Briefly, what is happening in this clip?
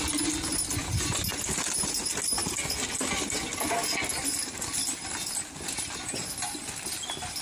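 Hooves of a six-horse draft team clopping as they walk on a dirt lane.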